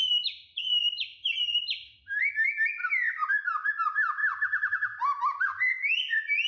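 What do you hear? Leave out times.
White-rumped shama singing loudly in long, varied phrases. Whistled notes mix with rapid rattling trills that drop in pitch.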